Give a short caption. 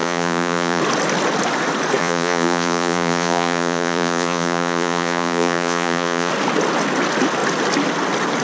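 Steady rush of flowing river water.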